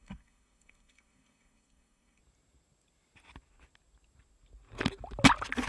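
Water splashing and churning against the camera as it plunges through the river surface, starting about four seconds in; before that only a few faint taps.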